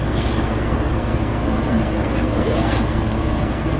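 Steady low hum of a window air conditioner running, with faint rustling as fabric bags are handled.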